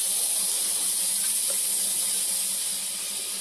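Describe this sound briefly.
TIG welding arc on thin-wall stainless steel tube.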